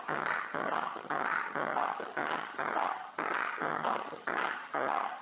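Table tennis rally: the ball knocking off the bats and bouncing on the table in a quick, even rhythm of about three knocks a second. Each knock leaves a short ringing tail in the wood-panelled room.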